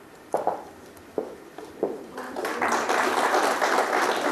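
Audience applauding, starting about halfway through after a few faint knocks.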